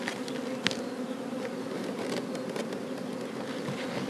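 Honey bees buzzing in flight, a steady hum, with a faint click about a second in.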